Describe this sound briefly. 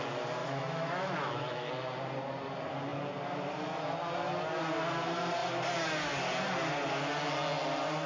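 Racing motorcycle engines revving hard and passing close by, their pitch sweeping up and down again and again.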